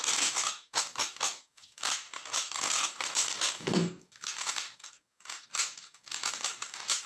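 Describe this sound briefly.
Plastic 3x3 Rubik's cube being turned fast.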